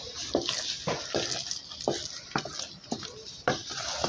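Wooden spoon stirring rice and beaten egg in an aluminium saucepan, knocking and scraping against the pot two or three times a second, the loudest knock about three and a half seconds in, over a faint sizzle of the egg cooking.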